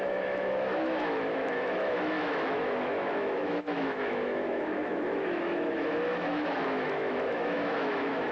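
Several dirt-track race car engines running together at racing speed, their pitches rising and falling and overlapping. There is a brief break in the sound about three and a half seconds in.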